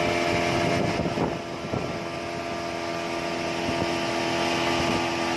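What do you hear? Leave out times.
Small boat's outboard motor running steadily under way.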